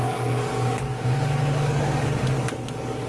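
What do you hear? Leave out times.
Steady electrical hum of a powered-up Fadal 4020HT vertical machining center and its electrical cabinet, with a few light clicks and knocks scattered through it.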